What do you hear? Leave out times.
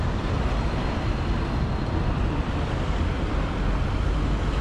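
Busy city street traffic.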